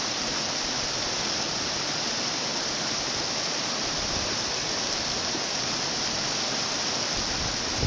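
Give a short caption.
Shallow stream of inflow water rushing over rocks and snagged branches in small rapids, a steady hiss of white water.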